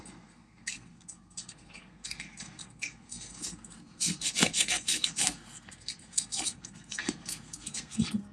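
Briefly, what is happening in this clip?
Knife scraping along the skin of a northern snakehead on a plastic cutting board, in many short rasping strokes that come in runs.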